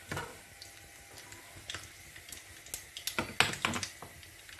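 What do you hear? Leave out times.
A steel spoon stirring cashews frying in a small steel pan: scraping and scattered clinks of metal on metal over a light sizzle.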